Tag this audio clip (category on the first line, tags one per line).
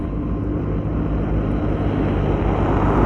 Sound effects > Vehicles
car
vehicle